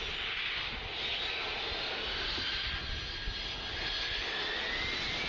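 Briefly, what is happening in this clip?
Jet airliner's engines spooling up for a takeoff roll.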